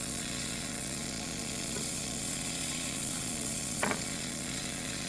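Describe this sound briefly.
Hot-air rework gun blowing steadily while it heats a shorted VRM MOSFET to desolder it from a motherboard.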